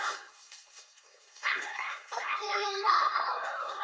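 A young child's high-pitched, excited voice, a drawn-out wordless call or squeal lasting the second half, with brief crinkles of foil blind-bag wrappers in the first second.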